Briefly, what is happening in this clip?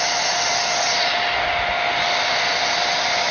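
Hand-held blow dryer running steadily at close range: a rush of air with a steady whine in it, used to set the gel laid along the hairline under a wig cap and wrap.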